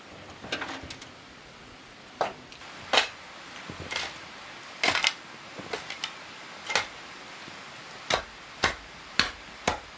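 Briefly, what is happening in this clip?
Hammering: dozens of sharp, irregular blows.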